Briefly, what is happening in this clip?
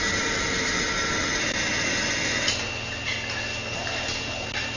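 Steady hiss with faint, steady hum tones: the background noise of a VHS camcorder recording, with no distinct sound event.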